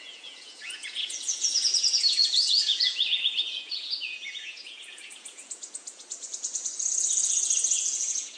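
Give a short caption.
A chorus of songbirds chirping and trilling.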